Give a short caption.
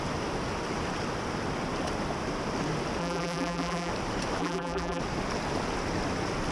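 Rushing water of river rapids, a steady rush with a few short splashes.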